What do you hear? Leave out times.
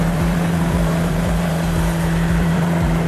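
Motorized hang glider trike's engine and pusher propeller running steadily at low power, an even drone that holds the same pitch throughout.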